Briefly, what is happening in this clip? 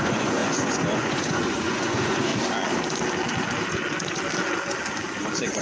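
Wind and road noise from riding an electric scooter, with scattered bumps and knocks.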